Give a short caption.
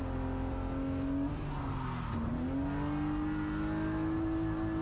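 BMW E36 328is's straight-six engine cruising steadily.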